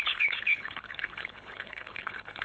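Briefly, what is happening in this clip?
Common blackbirds giving two short runs of quick calls.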